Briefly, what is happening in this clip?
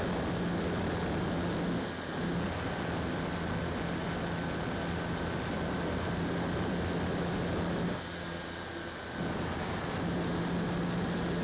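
Super Cub model aircraft's motor and propeller running steadily, heard from a camera mounted on the airframe, with air rushing past. The throttle is eased back briefly a few times.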